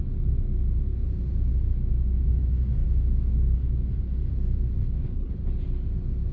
Changhua City, Changhua County - In the train compartment
In the train compartment